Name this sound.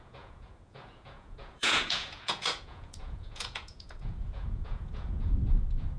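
rifle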